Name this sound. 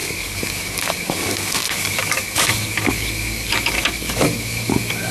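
ambience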